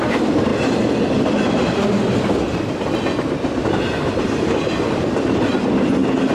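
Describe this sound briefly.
Intermodal freight train of flatcars loaded with highway trailers rolling past close by, with steady wheel and rail noise and the clickety-clack of wheels over the rail joints.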